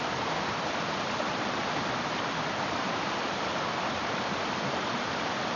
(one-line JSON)
{"title": "種瓜坑溪, 種瓜路桃米里, Puli Township - Stream sound", "date": "2016-04-21 11:39:00", "description": "Faced with streams\nZoom H2n MS+ XY", "latitude": "23.95", "longitude": "120.91", "altitude": "576", "timezone": "Asia/Taipei"}